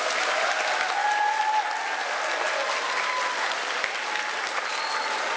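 Crowd applause: many people clapping at once, steady throughout.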